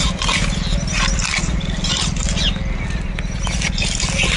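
Dry chickpea plants crackling and rustling as they are pulled up by hand and cut with a sickle, in scattered sharp snaps over a steady low rumble.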